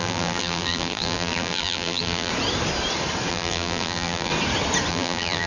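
Several small birds chirping and calling in short, quick notes, some rising or falling in pitch, faint over a steady outdoor background hiss. There is one sharp click about half a second in.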